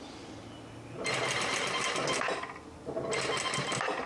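Domestic sewing machine stitching in two short runs: the first starts about a second in, and a second run follows after a brief pause.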